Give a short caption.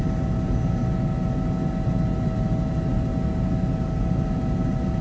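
Helicopter in flight heard from inside the cabin.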